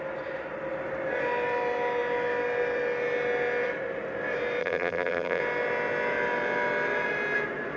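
Lionel Legacy ES44AH model locomotive's onboard sound system blowing its RS3L-style multi-chime air horn in two long blasts: the first lasts about two and a half seconds and the second about three, with a short break between. Steady diesel engine sound from the model runs underneath.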